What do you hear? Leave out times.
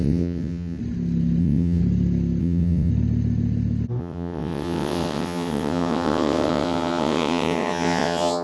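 Straight-piped, tuned VW Jetta 2.5 inline-five driving past.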